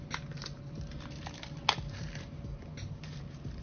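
Cardboard AirPods box being handled and its plastic shrink-wrap peeled off: scattered clicks and taps of long acrylic nails on the box with crinkling of the film, and one sharp click about two seconds in.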